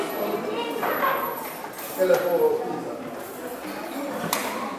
hjärta to hjärta, huge 2nd hand boutique